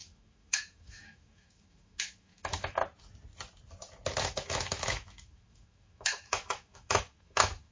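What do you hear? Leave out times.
Irregular clicks, taps and short scrapes of a hand tool and fingers working at a laptop's plastic bottom case, with brief pauses between them.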